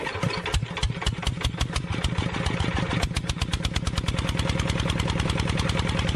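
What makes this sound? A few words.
diesel engine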